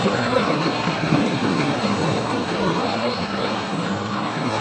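Electric bumper cars running around the rink floor: a steady rolling rumble and clatter, with a faint high squeal now and then.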